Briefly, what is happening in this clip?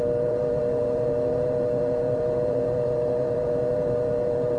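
A newly hatched Lavender Ameraucana chick peeping.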